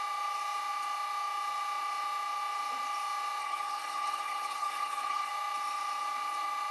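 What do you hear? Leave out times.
Vintage Karger lathe running on its VFD-driven electric motor, giving a steady high-pitched whine of a few fixed tones while a point is turned.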